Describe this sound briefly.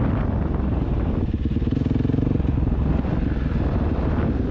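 Motocross bike engine running hard, its pitch rising and falling as the throttle opens and closes.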